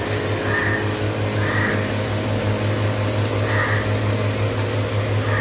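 A steady low hum throughout, with a bird's short calls four times, a second or two apart.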